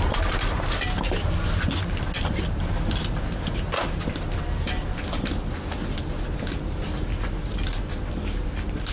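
Footsteps in 6-inch stiletto-heeled platform boots (Pleaser Blondie-3000): sharp heel clicks at a walking pace, the loudest about three and a half seconds in, growing fainter and sparser after that.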